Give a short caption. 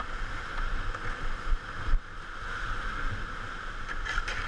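Whitewater rapids rushing and churning close around a kayak as it runs steep drops, with frequent low thumps of water and hull.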